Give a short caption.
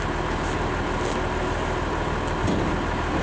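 Tractor engine running steadily.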